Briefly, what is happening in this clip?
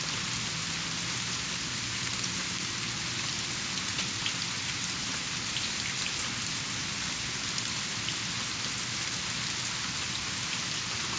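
Steady rain falling: an even hiss, with scattered sharp ticks of single drops striking.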